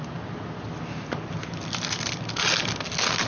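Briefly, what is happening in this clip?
Foil trading-card pack wrapper being torn open and crinkled: faint crackles.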